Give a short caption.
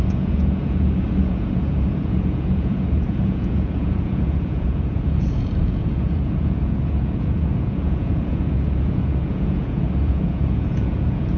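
Steady low rumble of road and tyre noise inside a moving car's cabin, with a few faint clicks.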